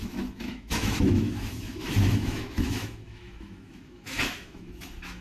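Knocks and rustling as objects are handled and moved, with three dull thumps between about a half and two and a half seconds in and a short rustle near the end.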